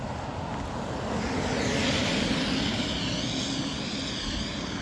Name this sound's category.
Sound effects > Vehicles